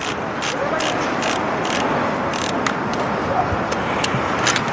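City street ambience: a steady hum of traffic with scattered light clicks.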